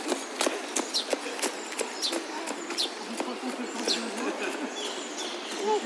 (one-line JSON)
{"title": "Avenue Michal, Paris, France - Walk in Buttes-Chaumont from the main gate to the lake", "date": "2021-01-22 11:34:00", "description": "Walk-in, by winter day, Buttes-Chaumont parc from the main gate to the lake, I took several ambiances in front of the main gate and into the parc: Traffic outside of the parc, the chirp of the bird in the woods, and the screech of the children, snatches of jogger's conversations and stroller's", "latitude": "48.88", "longitude": "2.38", "altitude": "71", "timezone": "Europe/Paris"}